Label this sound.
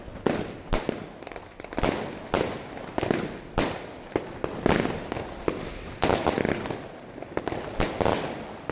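fireworks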